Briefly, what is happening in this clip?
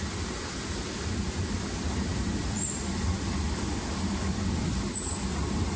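Potato washing machine on a French fry production line running, with water spraying onto the potatoes.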